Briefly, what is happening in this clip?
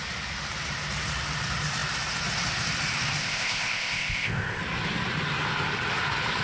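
Bachmann HO-scale Thomas electric locomotive and its freight cars running on steel-alloy E-Z track.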